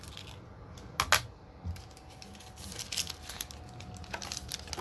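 Baseball trading cards and their pack wrapper being handled: rustling and crinkling with short sharp crackles, loudest about a second in and again in a cluster around three seconds in.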